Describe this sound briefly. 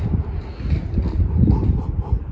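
Wind buffeting the microphone outdoors.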